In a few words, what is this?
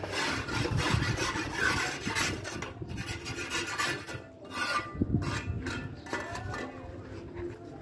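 tool scraping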